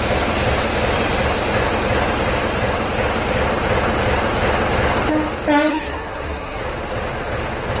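Class 25 diesel locomotive's Sulzer six-cylinder engine running steadily as it shunts slowly, with a short horn note about five and a half seconds in.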